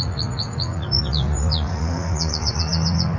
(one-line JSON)
{"title": "Bonaforth Grabeland, Deutschland - Inside water pipe", "date": "2019-04-07 11:15:00", "description": "The microphone is placed at 3 meters depth inside the pipe of a well with suction hand pump.\nRecorded with a DIY microphone based on EM172 capsule and SD702.", "latitude": "51.40", "longitude": "9.63", "altitude": "126", "timezone": "GMT+1"}